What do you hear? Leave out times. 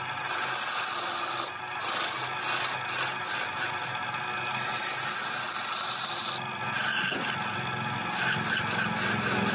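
Turning tool cutting a spinning wooden blank on a wood lathe, shavings peeling off in a scraping noise that breaks off and resumes many times as the tool is lifted and reapplied, over the lathe's steady hum.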